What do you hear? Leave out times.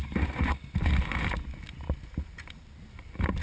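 Handling noise from a GoPro action camera: clusters of knocks and rubbing on the camera housing, with low wind rumble on the microphone, in three spells.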